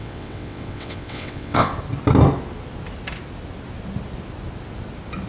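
Two sharp clicks about half a second apart from tweezers and a soldering iron tip working a header pin out of a small circuit board, the second the louder, with faint handling rustle before them and a few light ticks afterwards.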